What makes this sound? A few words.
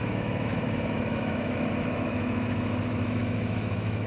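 tractor engine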